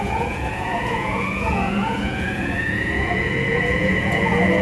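Odakyu 3000 series (first batch) electric train's Mitsubishi IGBT VVVF inverter and traction motors whining while the train accelerates away from a stop. Several tones rise steadily in pitch over a low running rumble, getting gradually louder. This is the sound fans call the 'tornado inverter', heard from inside the passenger car.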